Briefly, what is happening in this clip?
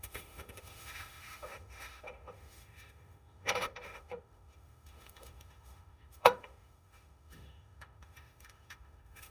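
Scattered metallic clicks and scrapes of an 18 mm combination wrench being fitted onto a brass air-line quick-connect fitting and worked to tighten it.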